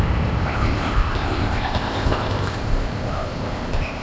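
City street traffic: a motor vehicle's low rumble, strongest in the first second and then easing, over indistinct talk of passers-by.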